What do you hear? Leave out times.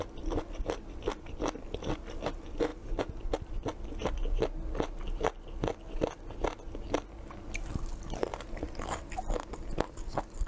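Close-up crunchy biting and chewing of crisp fried food, a continuous stream of crackly crunches, over a faint steady hum.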